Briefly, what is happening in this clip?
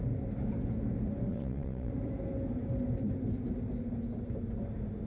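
Tram running along its route: a steady low rumble of wheels on rails, with the hum of the traction motors shifting in pitch.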